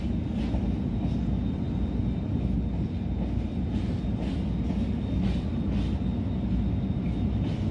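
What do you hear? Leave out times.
Container freight train reversing slowly, its wagons giving a steady low rolling noise on the rails.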